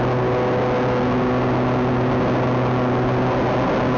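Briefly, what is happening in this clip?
Model airplane's motor and propeller running steadily, heard loud and close from a microphone on the airframe, with rushing air noise.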